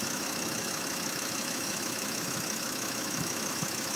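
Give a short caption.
A steady mechanical hum with a high, even whine over it, unchanging throughout.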